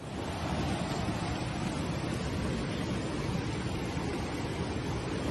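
Floodwater torrent rushing down a street: a loud, steady roar of water that starts abruptly about a third of half a second in.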